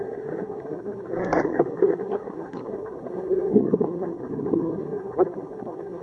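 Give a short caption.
Underwater ambience picked up by a submerged camera.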